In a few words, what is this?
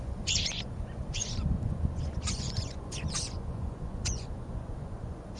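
starling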